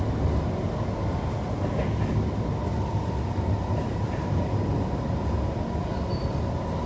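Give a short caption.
Kawasaki C151 metro train running between stations, heard from inside the car: a steady rumble of wheels on rail with a held whine from the running gear.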